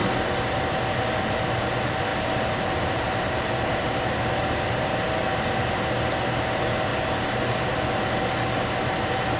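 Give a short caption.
Food frying in a pan.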